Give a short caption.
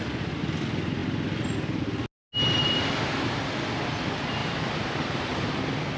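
Steady outdoor street ambience dominated by road traffic noise from passing vehicles.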